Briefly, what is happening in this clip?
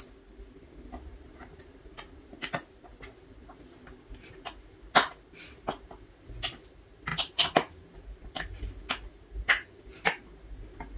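Scattered light clicks and scratches of hands fitting a metal drawer runner onto a white particleboard furniture panel, over a faint steady room hum.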